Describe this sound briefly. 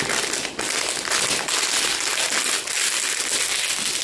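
Crinkling and crumpling of a shiny plastic instant-noodle packet (RumPum) being handled and turned in the hands.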